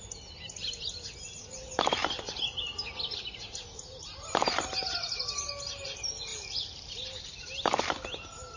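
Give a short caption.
Small birds chirping and tweeting steadily in the background.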